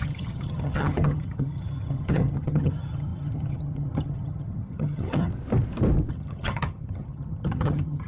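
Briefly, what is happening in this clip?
An engine running steadily at a low, even hum, with a series of sharp knocks and thuds over it.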